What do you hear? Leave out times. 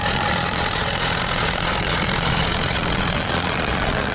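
Oliver 80 antique tractor engine running steadily at low, even revs under load as it pulls a weight-transfer sled.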